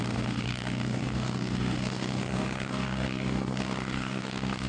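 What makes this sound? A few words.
aircraft engine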